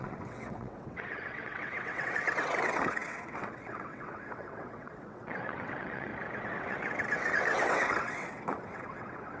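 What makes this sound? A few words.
RC car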